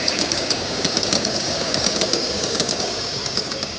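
Model train coaches rolling past close by: a steady rumble of wheels on the track with many quick, irregular clicks.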